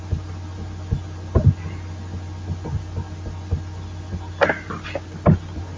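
Steady low hum with scattered soft thumps and clicks, one sharper knock a little past the middle.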